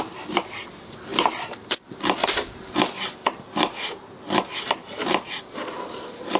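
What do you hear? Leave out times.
Kitchen knives slicing onions on wooden cutting boards: a stream of sharp, irregular clicks as the blades strike the boards.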